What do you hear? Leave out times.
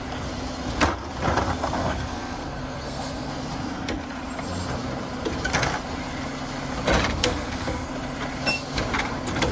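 Mack LR garbage truck's engine running steadily.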